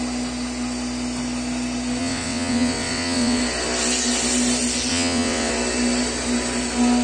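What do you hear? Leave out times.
Steady whine of a CNC milling machine's spindle motor running over a wooden casting pattern, the level shifting a little as it works.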